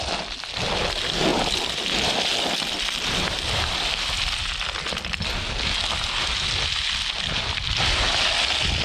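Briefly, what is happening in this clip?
Footsteps crunching and sliding over loose shale scree, stones clattering underfoot, with wind rumbling on the microphone.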